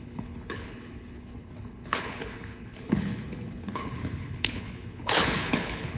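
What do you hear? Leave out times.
Badminton doubles rally.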